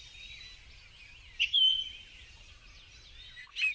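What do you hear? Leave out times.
Forest birds calling.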